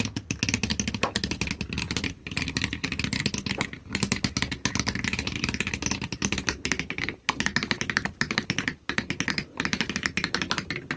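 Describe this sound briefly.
Rapid scratching and tapping with the backs of fingernails, a dense stream of quick clicks like fast typing with a few brief pauses.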